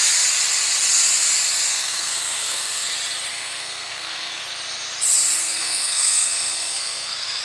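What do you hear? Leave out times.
Thermal Dynamics (ESAB) Cutmaster 40 plasma cutter with a drag tip cutting 3/16-inch-wall square steel tube freehand: a loud, steady hiss of the plasma arc and compressed air.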